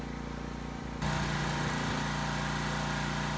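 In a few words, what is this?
machine hum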